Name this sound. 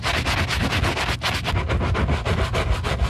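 scrub brush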